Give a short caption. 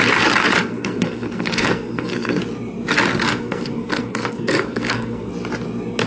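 A spoon stirring a thin liquid sauce in a bowl, scraping and clinking against the sides.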